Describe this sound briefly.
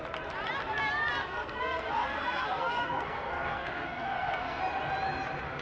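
A hubbub of many voices in a large sports hall.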